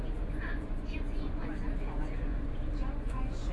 Taipei, Taiwan - Tamsui Line (Taipei Metro)
from Shuanglian station to Chiang Kai-shek Memorial Hall station, Binaural recordings, Zoom H4n+ Soundman OKM II